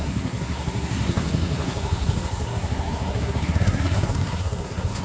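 Small engine idling steadily, with a rapid low pulsing.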